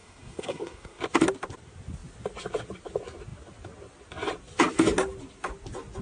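A pigeon scrambling inside a cardboard box trap: its feet and wings scratch and rub against the cardboard in four short bouts. The loudest bout comes about five seconds in, as the cardboard flap drops shut.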